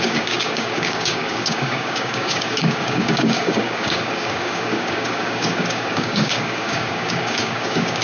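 Chihuahua puppy's claws clicking irregularly on a hardwood floor as it scrambles and plays with a small ball. A few louder knocks come about two and a half to three and a half seconds in.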